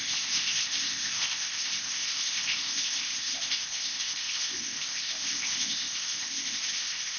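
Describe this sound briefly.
Water running steadily from a chrome tap in a thin stream, splashing into a ceramic washbasin: an even, unbroken hiss.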